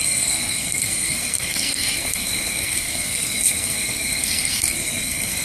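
Wood campfire crackling, with a few sharp pops, the loudest about two and four and a half seconds in, over steady chirping of crickets.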